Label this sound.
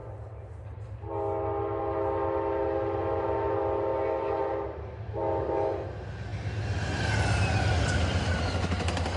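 train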